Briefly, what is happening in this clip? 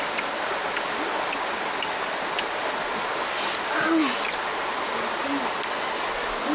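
Shallow forest stream flowing steadily over rocks.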